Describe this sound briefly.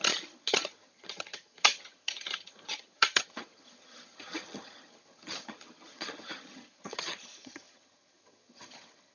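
Camera tripod being adjusted lower by hand: an irregular run of clicks, knocks and scrapes mixed with rustling.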